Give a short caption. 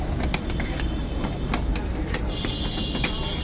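Metal spoon scraping and clicking against a steel cup as spiced buttered corn is stirred, over a steady low street rumble.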